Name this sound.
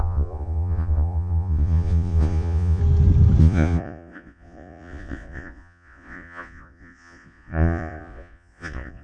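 outboard motor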